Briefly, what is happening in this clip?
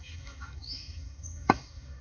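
A few sharp, widely spaced knocks of a knife chopping on a wooden board, over birdsong.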